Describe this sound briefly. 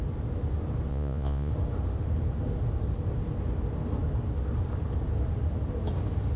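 Steady low roar of a commercial wok burner.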